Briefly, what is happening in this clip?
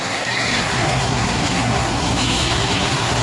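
Steady rain falling, with water dripping off the roof eaves.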